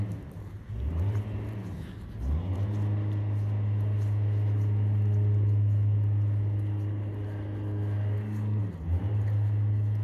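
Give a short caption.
A motor or engine running with a steady low hum.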